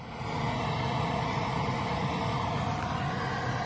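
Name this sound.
propane torch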